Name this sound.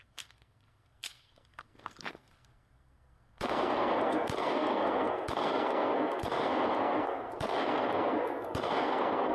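pistol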